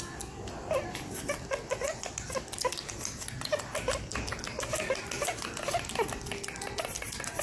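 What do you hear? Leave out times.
Baby macaque making short, high squeaks and whimpers over and over, mixed with many quick clicks.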